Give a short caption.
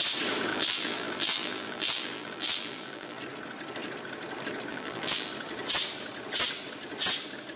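Werkspoor TMAB 278 eight-cylinder diesel engine running.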